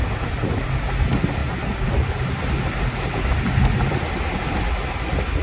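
Supercharged 4.2-litre V8 of a 2006 Jaguar XKR cruising at a steady speed: a low, even engine hum under a haze of road and wind noise.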